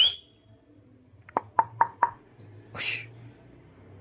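Four quick, sharp knocks with a brief ring, like knuckles rapping on a door or wooden surface, about one and a half to two seconds in. They are preceded by a short rising whistle and followed by a breathy hiss.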